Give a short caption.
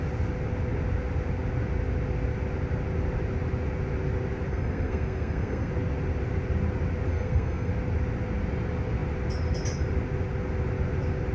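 Cabin of a stationary city bus: steady low rumble and hum with two constant tones, from the idling bus and its air-conditioning, with a few faint clicks.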